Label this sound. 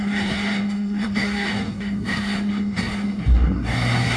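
chisel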